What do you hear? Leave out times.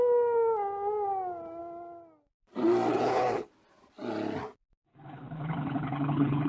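Wolf howling: two long howls.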